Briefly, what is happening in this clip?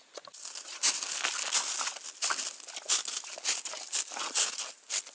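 Snow crunching under a dog's paws as it digs and paws at the snow.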